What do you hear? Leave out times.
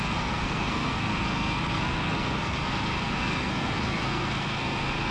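Rusi 250 motorbike running steadily on the road: a continuous low engine hum under a steady rush of wind and road noise.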